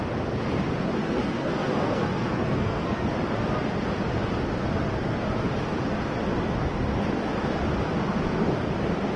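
Whitewater rapids rushing steadily around an inflatable raft, a dense, even wash of churning water.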